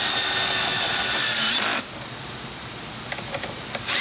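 Cordless drill-driver spinning a socket to run in the throttle body bolts on an intake manifold: a steady motor whine for about two seconds, then a second short burst near the end.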